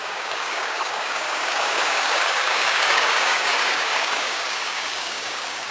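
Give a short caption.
Surf washing continuously over rocky shoals.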